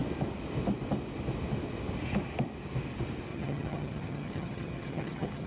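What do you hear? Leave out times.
A Seibu New 101 series electric train towing an Odakyu 8000 series set passes at close range, its steel wheels clattering over the rail joints.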